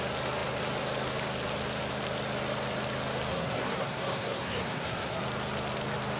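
An engine running steadily at idle under a constant hiss of water pouring down from an artificial rain rig.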